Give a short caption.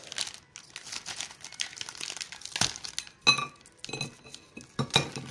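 Foil-lined plastic candy wrapper crinkling as a brittle sunflower-seed kozinak bar is pulled out and broken into pieces.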